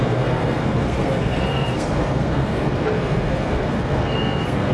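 Steady, loud background noise with a low rumble and no clear rhythm or change.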